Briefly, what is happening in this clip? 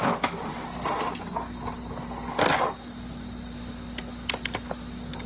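A toy mixer truck rolling across a tiled floor, its wheels and plastic body rattling, with sharp knocks as it bumps into things and a whine that rises and falls a few times.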